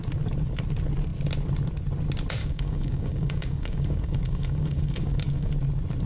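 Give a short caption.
Large open fire burning: frequent irregular crackles and sharp pops over a steady low rumble, with a few louder pops scattered through.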